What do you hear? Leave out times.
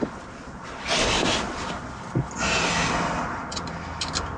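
Hands working an electrical earth wire and a small pair of pliers: a handful of small clicks and taps, with short bursts of rustling.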